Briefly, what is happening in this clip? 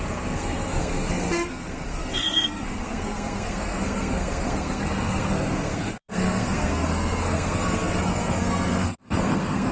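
Bus engine and road noise heard on board a bus climbing a hill road, the engine note rising and falling.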